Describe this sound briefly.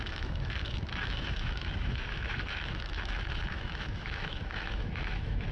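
Wind noise on the microphone of a moving bicycle-mounted camera, a steady low rumble, with a crackling hiss of the tyres rolling over a thin layer of snow on pavement.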